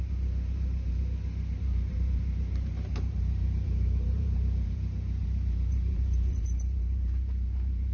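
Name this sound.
car engine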